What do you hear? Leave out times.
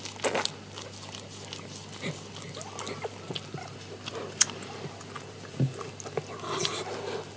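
Sheltie mother licking a newborn puppy, with wet clicking and smacking of the tongue.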